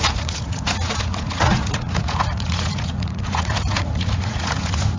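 Plastic bag and candy wrappers crinkling and rustling in irregular bursts as a hand sorts through packaged candy.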